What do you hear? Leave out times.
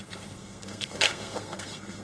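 Books and a cardboard box being handled.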